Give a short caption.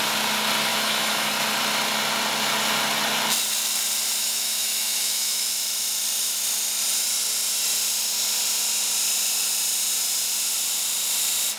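Work Sharp Ken Onion belt sharpener running with a steady motor hum while its abrasive belt grinds against a machete's edge, deliberately dulling the section of blade nearest the handle.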